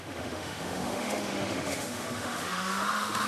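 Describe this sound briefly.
Suzuki Ertiga MPV's engine revving hard on a steep loose dirt climb, its note rising and falling several times as the front tyres spin and scrabble on the gravel.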